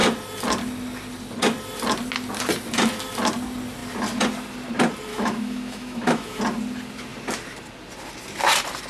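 Canon BJC-5500 bubble jet printer printing: a steady motor hum with a run of clicks and knocks from the print head and paper feed, which stops about seven seconds in. About eight seconds in there is a short rustle, and near the end a few clicks as the printed sheet is pulled out.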